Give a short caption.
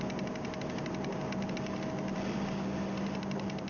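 A Toei city bus running along the road, its engine and road noise heard from inside the cabin.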